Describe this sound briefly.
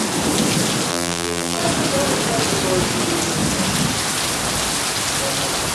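Heavy thunderstorm rain pouring steadily, heard from under a covered shelter.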